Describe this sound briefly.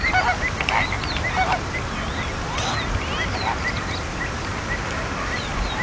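A feeding flock of greater flamingos calling: many short, overlapping honking calls scattered throughout.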